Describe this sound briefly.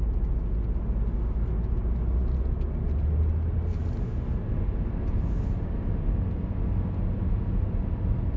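A car being driven, with a steady low rumble of engine and road noise.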